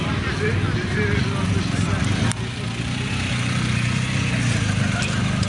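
Police motorcycle engine running at low speed as the bike rolls past, a steady low drone with a brief break about halfway in.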